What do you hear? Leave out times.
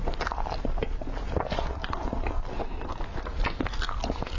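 Close-miked chewing of a soft, cream-filled bread roll topped with pork floss: wet mouth smacks and many small clicks.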